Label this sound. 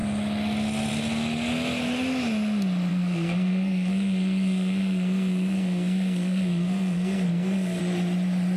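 diesel truck engine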